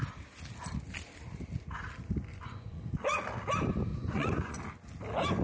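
Dogs growling low and rough as they tug, with several short whines in the second half.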